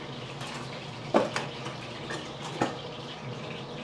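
Metal kitchen utensils clinking and clattering as hands rummage through a crowded drawer, with a couple of louder clanks about one and a half seconds in and near three seconds in, over a steady background hiss.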